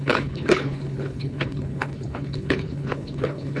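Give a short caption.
Close-miked eating: irregular crunches and mouth clicks of biting and chewing food.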